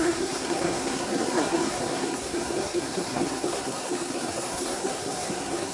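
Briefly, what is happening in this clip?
Van de Graaff generator running: its small sewing-machine motor and latex charging belt give a steady hum over a hiss. Stretches of higher hiss come and go as small sparks jump from the steel dome to a metal rod held against it.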